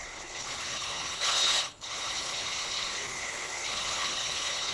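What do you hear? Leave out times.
A valve being lapped into its seat in a VW 2-litre air-cooled cylinder head with coarse grinding paste. The lapping tool runs with a steady mechanical whir and grind and cuts out briefly a few times.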